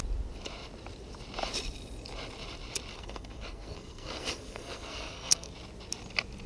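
Water rushing down a concrete spillway chute, cut off abruptly under half a second in; then low-level scattered small clicks, scrapes and rustles from fishing tackle and hands handled close to the microphone.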